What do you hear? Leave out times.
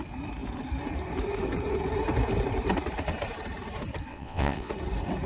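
Small dirt bike engine running and revving up and down over a dirt track, under heavy wind rumble on the handlebar-mounted microphone. A few short knocks come from bumps along the way.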